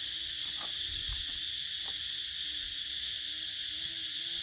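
A steady, high-pitched buzzing of an insect chorus. A faint, wavering low tone and a few soft clicks sit underneath.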